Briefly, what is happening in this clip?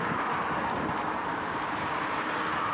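Jet airliner passing.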